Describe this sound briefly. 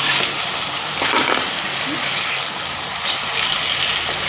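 Eggplant slices sizzling steadily in hot oil in a nonstick wok as a slotted spatula lifts them out, with a few sharp clicks of the spatula on the pan.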